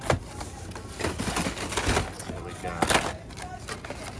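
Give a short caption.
Cardboard-and-plastic blister packs of die-cast toy cars being shuffled through by hand: many irregular clacks, knocks and scrapes of packaging. Under them run a steady low hum and background voices.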